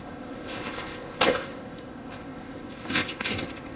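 Plastic model-kit runners (sprues) being handled and shifted on a cutting mat: a few brief rattles and clicks of hard plastic parts knocking together, about a second in, midway and again near the end.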